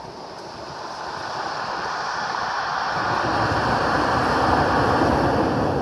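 A wave breaking on a pebble beach: the surf swells over a few seconds to its loudest about four and a half seconds in as the wave crashes onto the shingle, then eases off.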